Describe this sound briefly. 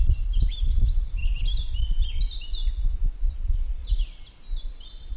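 Songbirds chirping and trilling continuously.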